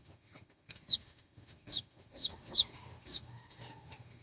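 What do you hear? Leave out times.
Chicken chick peeping while hatching.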